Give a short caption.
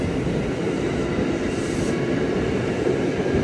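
KRL Commuter Line electric multiple unit running past along the platform.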